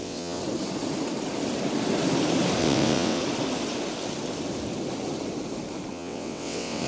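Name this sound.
waves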